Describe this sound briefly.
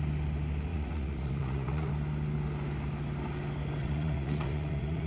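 Takeuchi TB240 mini excavator's diesel engine running steadily under load as the machine travels and turns on its rubber tracks over gravel.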